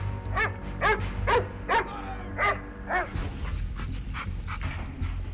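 A dog barking, six barks in quick succession that stop about three seconds in, over a steady low rumble.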